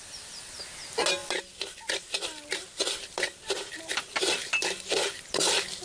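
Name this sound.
spatula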